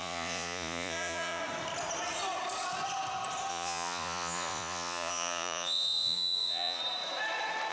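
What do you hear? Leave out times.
Handball game in a large indoor hall: players and benches shouting across the court over the ball bouncing on the floor.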